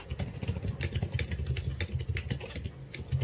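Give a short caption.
Steady typing sound test on a DIY 40% mechanical keyboard built on a Contra PCB, in a faux-leather-covered cardboard case filled with foam.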